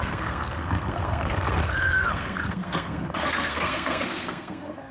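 Fury 325's roller coaster train running along its steel track, with mechanical rattling and clacking. A louder rush of noise comes about three seconds in, then the sound fades near the end.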